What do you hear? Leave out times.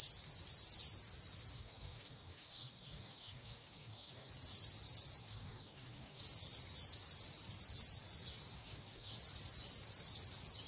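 Steady, high-pitched chorus of insects, unbroken throughout.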